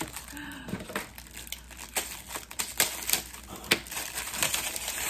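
Plastic packaging crinkling and crackling as it is handled and opened, in irregular bursts of sharp crackles.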